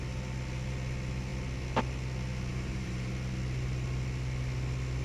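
Cessna 172's piston engine and propeller droning steadily at reduced power in slow flight, heard inside the cockpit. A hiss drops away about a third of half a second in, and there is a single short click about one and a half seconds in.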